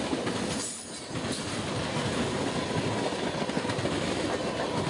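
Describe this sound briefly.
Freight cars of a passing freight train (covered hoppers, boxcars and tank cars) rolling by close: a steady rumble and clatter of steel wheels on the rails, dipping briefly a few times.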